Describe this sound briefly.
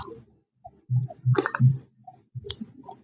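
Close-miked crunching and chewing of a hard white chalky piece eaten as 'white nakumatt', slate-crunch style.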